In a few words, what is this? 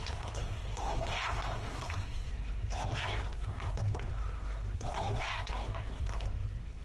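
spatula in frying pan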